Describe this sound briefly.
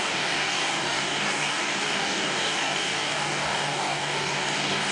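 Jet airliner engines running at high thrust: a loud, steady rushing noise with whining tones, in the main part a Boeing 767-300ER's two turbofans on the takeoff roll. The sound changes abruptly a few times, as one shot cuts to the next.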